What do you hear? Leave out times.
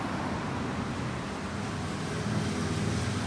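City street traffic: cars and vans driving past.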